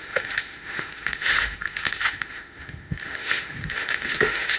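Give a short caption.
Open wood fire of dry sticks crackling, with many sharp pops and snaps scattered throughout.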